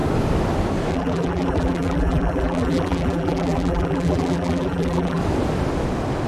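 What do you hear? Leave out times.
Steady storm ambience: an even rush of rain, wind and surf with no distinct events standing out.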